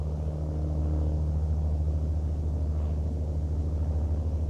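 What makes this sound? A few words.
drone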